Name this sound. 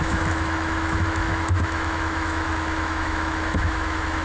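computer mouse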